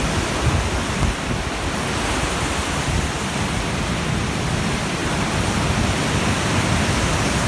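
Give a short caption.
Ocean surf washing and breaking on rocks, a steady rushing hiss, with wind rumbling on the microphone.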